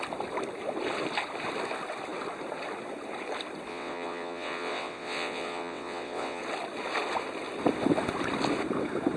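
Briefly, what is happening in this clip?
Wind buffeting the microphone and lake water splashing against the hull of a moving sailboat.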